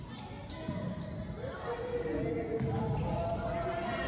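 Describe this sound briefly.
Indoor basketball game in a gym: a ball dribbling on the hardwood.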